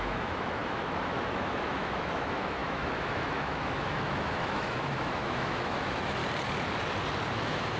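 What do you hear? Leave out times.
Steady roar of city road traffic, a dense wash of tyre and engine noise from a busy multi-lane avenue.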